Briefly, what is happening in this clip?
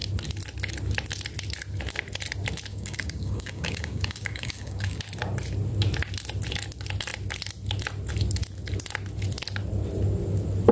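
A water-soaked bar of Medicare white soap being squeezed and crushed by plastic-gloved hands in a plastic basin: a dense, continuous run of wet crackles and squishes.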